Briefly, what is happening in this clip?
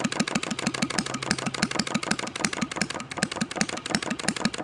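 Rudy Kouhoupt-design non-compression model engine, spark-ignited and running on Coleman fuel, running steadily with a rapid, even clicking beat.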